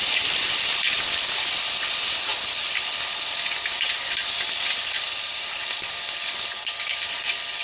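Chicken pieces frying in sunflower oil in a pot on high flame, sizzling as a wooden spatula turns them over. The sizzle fades gradually, with scattered sharp pops and clicks.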